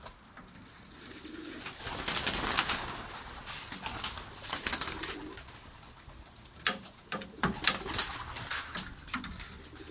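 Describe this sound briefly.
Domestic pigeons cooing repeatedly, with scattered short sharp clicks and flutters among them.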